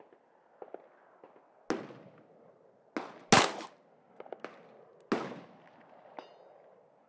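Colt Competition 9mm 1911 pistol firing slow aimed shots: four sharp reports about one to two seconds apart, the loudest about three and a half seconds in, with fainter knocks between them.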